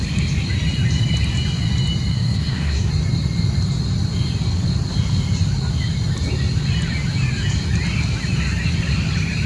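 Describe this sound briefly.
Outdoor ambience: a steady insect drone and scattered short chirps over a constant low rumble.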